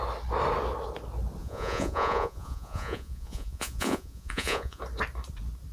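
A person eating spoonfuls of ice cream: heavy breathing and mouth sounds, the breathing of a mouth still burning from very spicy noodles, with a few sharp clicks about three to four seconds in.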